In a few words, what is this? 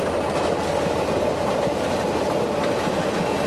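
steam train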